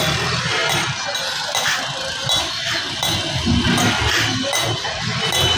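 Regular hammer blows, about one every three-quarters of a second, each a sharp clinking knock, as a hammer works at the base of a wooden pallet under a stack of speaker cabinets. Road traffic rumbles underneath.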